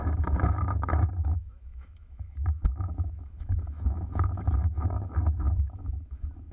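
Rumbling wind and movement noise buffeting an action camera's microphone, with rustling and crunching from moving over dry twigs and pine litter in two spells, and one sharp click about three seconds in.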